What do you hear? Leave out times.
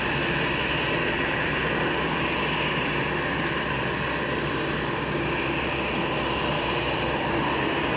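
Twin turbofan jet engines of an easyJet Airbus A320-family airliner running steadily at low power while it holds on the runway before takeoff: a broad, even rumble with a thin steady whine on top.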